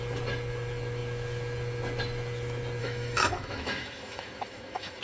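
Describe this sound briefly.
A steady low hum with a fainter higher tone.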